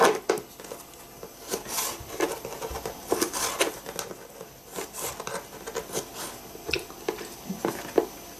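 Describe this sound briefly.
Small kitchen knife cutting a soft pear into chunks, with irregular sharp taps of the blade on a plastic cutting board.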